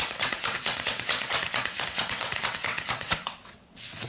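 Tarot cards being shuffled by hand: a fast run of papery card clicks that stops about three and a half seconds in, followed by a short soft swish of a card.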